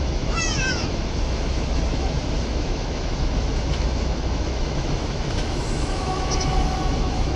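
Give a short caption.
Steady low rumble of wind on the microphone over small waves washing on pebbles.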